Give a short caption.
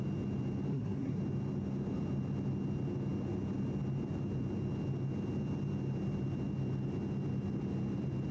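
Cabin drone of an ATR42-600 turboprop in flight: its Pratt & Whitney PW127 engines and six-blade propellers running steadily, a deep even hum with a thin high whine above it.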